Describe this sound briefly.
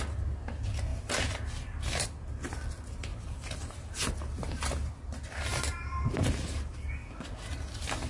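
Paper banknotes rustling, crackling and snapping as they are handled and sorted in the hands, with irregular sharp clicks. A few brief high gliding calls sound faintly in the background.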